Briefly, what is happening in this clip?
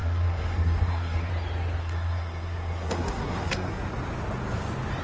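A car towing a caravan drives past at a distance.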